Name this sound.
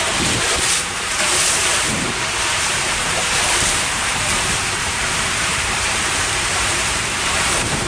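water slide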